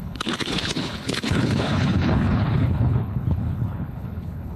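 Fireworks going off: a quick string of sharp cracks about half a second in, then bigger blasts about one and a half seconds in. A rumble and crackle follow and fade over the next couple of seconds.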